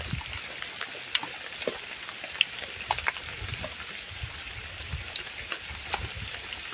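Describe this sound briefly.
Rain falling on wet leaves, ground and a muddy runoff rivulet.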